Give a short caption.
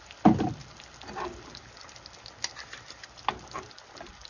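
Metal spoons clinking and scraping against each other and the pan as a spoonful of peanut butter is scraped into a pan of sauce, several short knocks over a faint steady sizzle from the hot pan.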